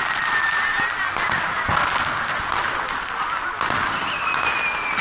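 Fireworks and firecrackers going off across a town at New Year: sharp bangs and pops at irregular intervals, the loudest about one and a half and three and a half seconds in, over a constant crackle. A thin high whistle falls slowly in pitch near the start and again from about four seconds in.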